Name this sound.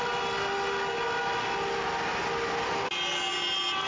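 car horn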